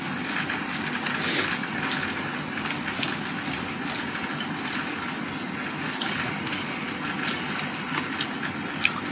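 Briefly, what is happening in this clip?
Steady background noise, with faint sounds of eating by hand: chewing and fingers picking through rice and chicken on a plate.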